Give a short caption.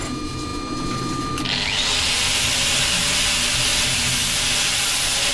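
Angle grinder with a flap disc grinding down a weld on a forged steel handle.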